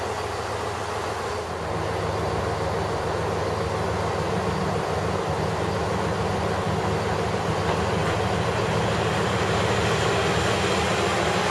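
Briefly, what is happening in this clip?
Diesel train engine idling at a station platform.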